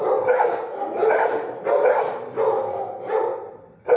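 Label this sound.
dogs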